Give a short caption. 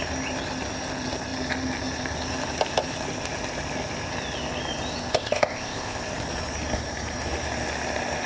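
Green curry left to boil in a pot on a portable butane gas stove: a steady hiss and low rumble with a few small clicks. Faint bird chirps and a thin, high, steady insect whine sit over it.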